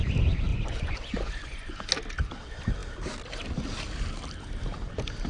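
Steady low rumble of wind and choppy lake water around a small fishing boat, heard on a chest-mounted action camera, with scattered light clicks and taps.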